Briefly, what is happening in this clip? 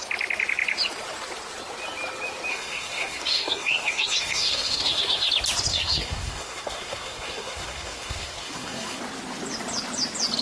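Songbirds singing outdoors.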